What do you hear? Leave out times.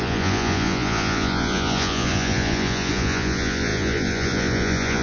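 Irrigation tubewell running, with water gushing from its outlet pipe into a concrete tank: a steady, unbroken running noise.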